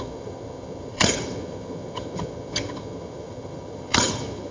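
Two suppressed shots from a Ruger Precision Rimfire with an AB Suppressors MELB-P integral suppressed barrel, heard from downrange, about three seconds apart. Each is a short, sharp report with a brief tail. A few faint clicks come between the shots.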